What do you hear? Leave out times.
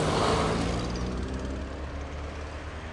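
A road vehicle passes close by.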